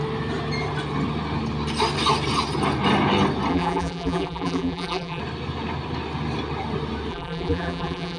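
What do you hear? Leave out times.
Kobelco hydraulic excavator's diesel engine running steadily as it digs and loads soil.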